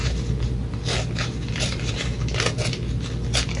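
Folded paper coffee filter being torn slowly by hand: faint, irregular crackles and rustles of the thin paper.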